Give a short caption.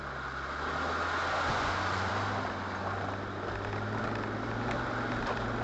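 Off-road 4x4's engine running as it drives up a rough, stony track, heard from inside the cab.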